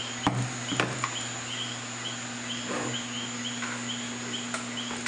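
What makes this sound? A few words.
bread pan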